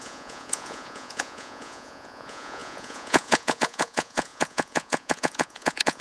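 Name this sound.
airsoft rifle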